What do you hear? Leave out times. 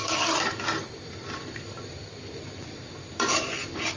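Metal spatula scraping and clinking against a cooking pan as pumpkin vine tips are stirred into boiled lentils, in four short bouts of strokes with pauses between.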